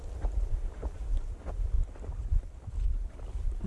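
Wind buffeting a body-worn camera's microphone, an uneven low rumble, with faint brushing and step sounds of someone walking through dry, tall field grass.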